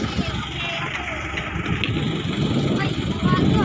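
Outrigger boat's engine running steadily, with people's voices over it.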